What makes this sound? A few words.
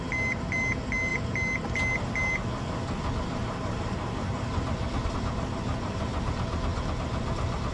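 diesel engine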